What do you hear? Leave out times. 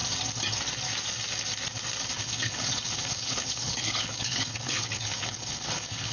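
Sliced ginger sizzling in hot oil in an aluminium wok, a steady loud hiss, while a metal spatula stirs it, with frequent small scrapes and clicks of metal on the pan. This is ginger being sautéed in oil that is already hot.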